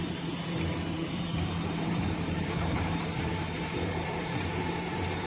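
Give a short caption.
MINGHUNG veneer peeling machine (veneer lathe) running, its motors humming steadily as it peels a log into veneer.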